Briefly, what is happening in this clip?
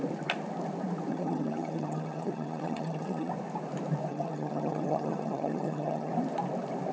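Steady, muffled underwater ambient noise of moving water.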